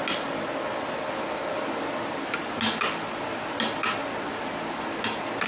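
Plastic LEGO bricks and gears of a puzzle box clicking and knocking as they are handled: about eight sharp clicks, several in quick pairs, over a steady faint hiss.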